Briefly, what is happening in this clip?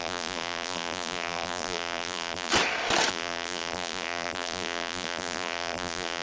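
Hot Wheels Roto Revolution playset with a die-cast What-4-2 car lapping its loops nonstop, the car shot through the motorized boosters again and again.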